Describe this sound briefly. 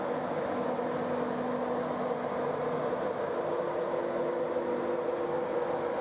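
Class 91 electric locomotive running steadily as it pulls out, its cooling fans and traction equipment giving a continuous hum.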